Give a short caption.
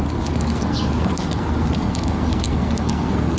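Rosy-faced lovebird picking at and cracking seeds in a small glass dish: faint, scattered clicks and crackles over a low steady hum.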